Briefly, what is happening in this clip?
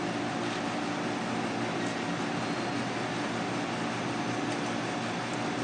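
Steady drone of a ventilation system: an even rushing hum with several low steady tones, unchanging throughout, with a few faint ticks.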